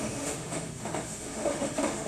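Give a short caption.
A spatula scraping and knocking around a white enamel cooking pot as a thick onion-and-spice masala is stirred, in an irregular run of scrapes and taps.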